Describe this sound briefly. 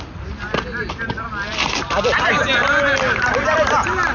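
Several voices of cricket players and onlookers calling and chattering over one another.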